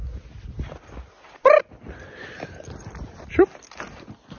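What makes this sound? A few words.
dog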